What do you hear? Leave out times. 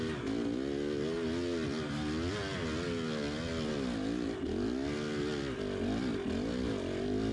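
2019 KTM 300 XC two-stroke dirt bike engine being ridden hard, its revs rising and falling constantly as the throttle is worked.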